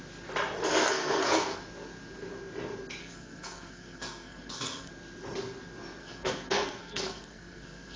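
Kitchen handling noises: a rustling scrape about half a second in, the loudest part, then a string of light clicks and knocks roughly every half second. The blender is not running.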